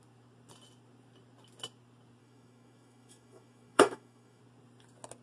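Art supplies being handled on a hard surface: a few light clicks and taps, with one sharp knock about four seconds in, as dip pens and nibs are picked up and set down.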